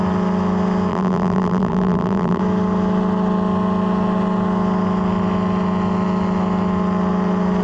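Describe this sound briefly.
Light aircraft's propeller engine running steadily in flight, a loud even drone.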